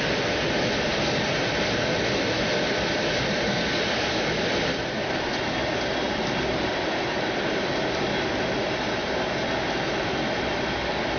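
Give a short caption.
Steady running noise heard from inside a German n-Wagen passenger coach travelling at speed: wheels rolling on the rails with a rushing wind-like hiss.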